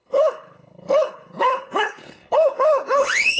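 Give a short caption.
Beagle barking at a window.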